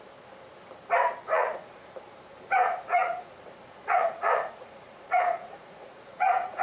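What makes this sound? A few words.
dog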